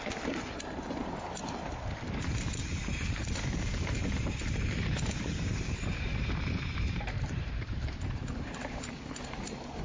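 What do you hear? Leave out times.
Wind buffeting the microphone of a camera riding along on a mountain bike, with the tyres running over a dirt trail and frequent clicks and rattles from the bike on rough ground.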